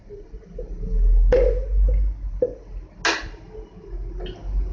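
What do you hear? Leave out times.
A metal spoon knocking against the side of a black karahi while stirring small gram-flour fritters frying in oil: about six sharp clinks with a short ring, irregularly spaced.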